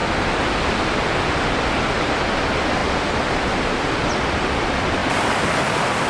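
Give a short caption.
Fast mountain stream rushing steadily over rocks, a constant roar of white water.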